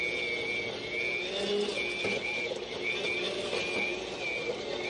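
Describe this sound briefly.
Corded electric rototiller running as its tines churn through dry soil: a steady high motor whine that wavers up and down in pitch, over a gritty churning noise.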